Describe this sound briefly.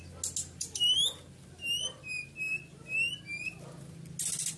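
Caged brown-chested jungle flycatcher (SRDC) calling: a long run of short, rising chirps, often in quick pairs or runs, with some thin higher notes and sharp clicks among them. A steady low hum runs underneath.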